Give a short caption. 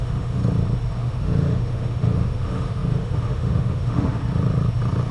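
A domestic cat purring.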